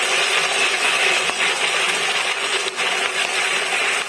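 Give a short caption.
Chicken pieces sizzling in hot oil with whole spices in a large metal pot: a steady frying hiss with scattered crackles.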